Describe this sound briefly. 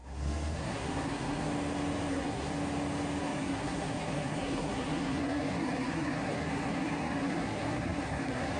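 Diesel engine of a telehandler running steadily with a deep hum.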